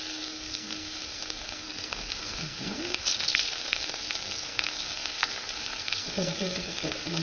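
Butter and onions sizzling in a non-stick frying pan over a gas flame: a steady frying hiss, with a brief louder crackle about three seconds in.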